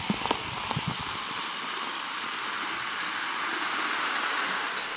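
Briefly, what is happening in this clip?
Liquid pouring and splashing with drips.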